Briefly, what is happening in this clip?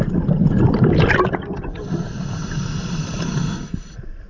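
Scuba diver breathing underwater through an open-circuit regulator.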